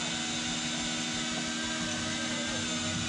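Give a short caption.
Fishing boat's engine running steadily, a constant drone with a low hum and a hiss over it.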